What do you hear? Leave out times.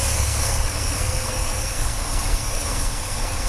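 Inside a VDL Gemini double-decker bus on the move, heard from the front of the upper deck: a steady, loud low rumble of engine and road noise. A faint whine drifts slowly up and down in pitch.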